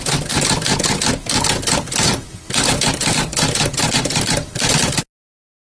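Typewriter keys clacking in quick, irregular strokes, with a brief pause about halfway through, stopping about five seconds in.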